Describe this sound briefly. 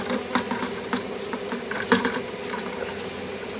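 A honeybee swarm buzzing steadily.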